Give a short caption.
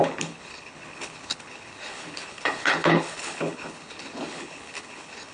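Wooden knocks and clatter from an antique wooden plough plane being taken apart on a wooden workbench.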